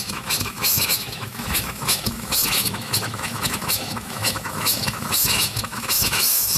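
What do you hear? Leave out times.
Water running hard from a bathroom sink tap and splashing into the basin as a loud, steady hiss.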